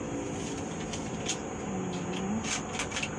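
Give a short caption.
Scissors snipping open a foil-laminate powdered-drink sachet.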